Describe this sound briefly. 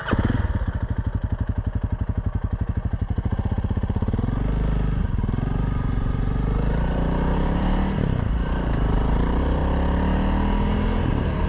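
Motorcycle engine running.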